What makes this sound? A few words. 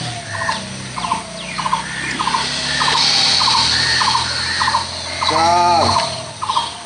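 bird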